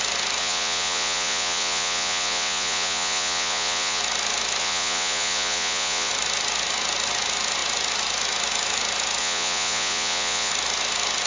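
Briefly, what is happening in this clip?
16mm film projector running, giving an even, unchanging mechanical noise.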